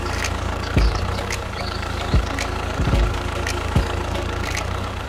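Tractor engine idling steadily, with five short low thuds spread through it and a few light clicks.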